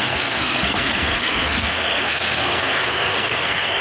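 Steady hiss and rush of a waterfall's falling water, even and unbroken.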